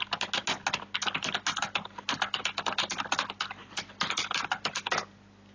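Fast typing on a computer keyboard: a long run of quick, irregular keystrokes that stops about a second before the end.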